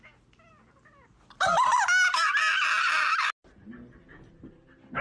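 An orange domestic cat meows loudly in one long, warbling meow of about two seconds that cuts off abruptly, its reply to "I love you" heard as "love you too". Then, more quietly, a dog gives a couple of short yips.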